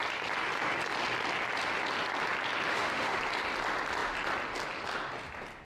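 Audience applause in an auditorium, many people clapping for an award recipient, starting just after the name is read and dying away near the end.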